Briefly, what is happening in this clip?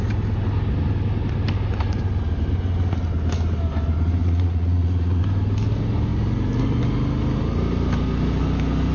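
ATV engine running at a steady speed while riding, with a few light knocks.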